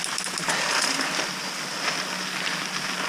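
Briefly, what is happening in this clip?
Cross-country mountain bike rolling over dry dirt singletrack: steady crunch of tyres on loose dirt and small stones, with frequent sharp clicks and rattles from the bike.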